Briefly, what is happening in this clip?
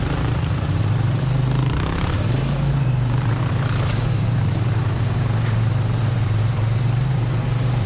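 Off-road quad or side-by-side engine running under way, its note climbing and falling back a few times as the throttle is worked, over a steady rushing ride noise.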